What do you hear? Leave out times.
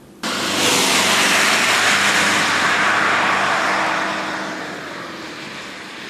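Fiat Tipo sedan driving past on a track.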